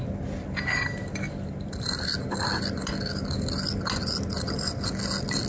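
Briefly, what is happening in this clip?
Brass pestle grinding saffron threads in a small brass mortar: a scraping, clicking grind with sharp metal ticks.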